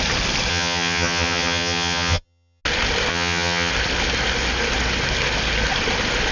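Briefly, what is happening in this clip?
Water pouring steadily from an inflow pipe into a sea turtle holding tank, splashing and churning the surface, with a low steady rumble beneath.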